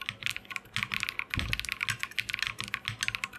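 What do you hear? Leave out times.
Typing on a stock Monsgeek M1 mechanical keyboard with Tecsee Carrot switches: long runs of quick keystrokes.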